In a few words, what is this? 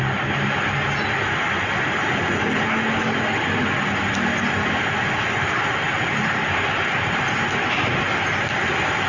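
wind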